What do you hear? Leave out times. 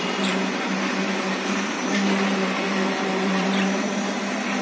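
A steady machine-like hum.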